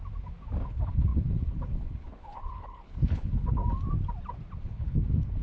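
A flock of chickens clucking, with short calls scattered throughout, the longest a little before the middle and again about two-thirds through. Under them runs a loud low rumble.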